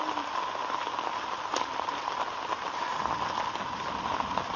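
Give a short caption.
Steady rain falling on wet ground and puddles.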